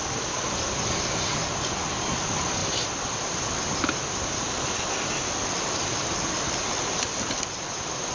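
Steady rush of a shallow rocky stream, with a few sharp crackles and clicks from a campfire and the metal kettle being set over it.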